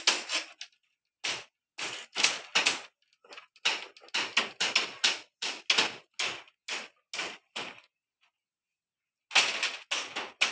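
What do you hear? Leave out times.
Saw cutting through bamboo in quick rasping strokes, in long runs broken by a few brief stops.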